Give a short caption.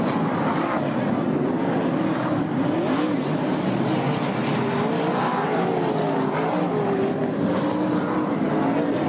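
Several sprint cars' V8 engines running on a dirt oval, their pitch wavering up and down as the cars circle the track.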